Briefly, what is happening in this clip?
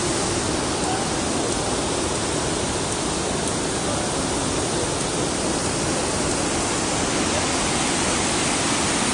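River rapids: whitewater rushing and churning over rocks in a steady, unbroken wash of noise.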